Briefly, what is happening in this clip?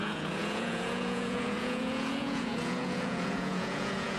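A pack of old saloon banger-racing cars running round a shale oval together, their engines overlapping in a steady drone.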